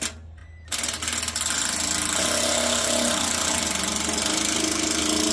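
Cordless power driver running for about five seconds, starting about half a second in, with a fast rattling buzz as it drives a headlight trim-ring screw home.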